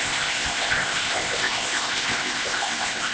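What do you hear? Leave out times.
Small mountain stream cascading over rocks: a steady, even rush of splashing and trickling water.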